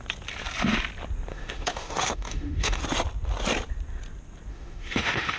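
A shovel digging gravelly wash dirt: about eight short crunching scrapes at irregular spacing, one a sharper click about one and a half seconds in.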